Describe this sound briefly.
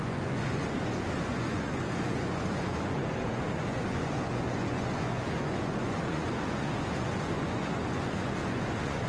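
Tupolev Tu-160's four NK-32 turbofan jet engines running, picked up by a camera on the aircraft's tail as a loud, steady rush of noise that does not change.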